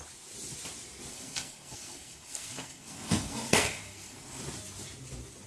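Handling noises from a pop-up mosquito-net play tent as a child sets it up and crawls inside on a bed, with scattered light knocks and two sharper knocks close together a little past the middle.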